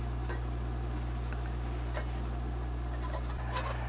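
Light clinks and taps of a metal ladle and stainless pot as soup is handled, with a small cluster of metallic knocks about three and a half seconds in as the pot is set back on the cassette gas stove, over a steady low hum.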